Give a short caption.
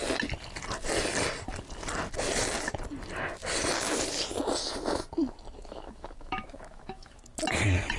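Close-miked eating of spicy instant noodles and boiled eggs.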